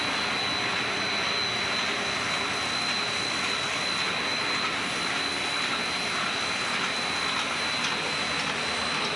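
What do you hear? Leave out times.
Machinery of a snack extrusion processing line running: a steady, dense mechanical noise with a constant high-pitched whine.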